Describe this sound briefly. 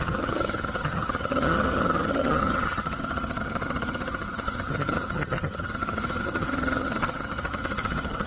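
Kawasaki KDX220 two-stroke dirt bike engine running under load while riding a trail, its revs rising and falling with the throttle.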